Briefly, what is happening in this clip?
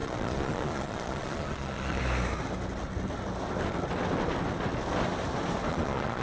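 Motorcycle engine running steadily while riding along a road, with wind noise on the microphone.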